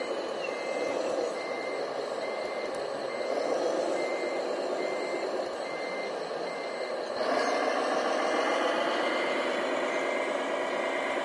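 Reversing beeper of a radio-controlled scale MAN 6x6 tipper truck, one steady beep about twice a second, over the running noise of the model trucks' drives, which gets louder about seven seconds in as the truck pulls forward.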